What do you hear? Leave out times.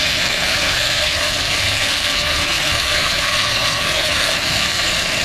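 Oxtail pieces frying in hot olive oil in a cast-iron potjie pot, a steady sizzle as the meat is browned.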